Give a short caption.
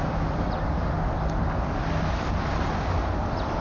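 Steady drone of road traffic crossing the suspension bridge overhead, with a constant low hum in it and wind noise on the microphone.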